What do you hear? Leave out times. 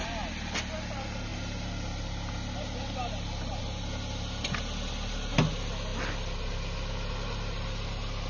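A car engine idling steadily, with a few sharp knocks.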